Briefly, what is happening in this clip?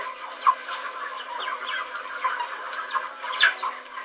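A flock of broiler chickens calling.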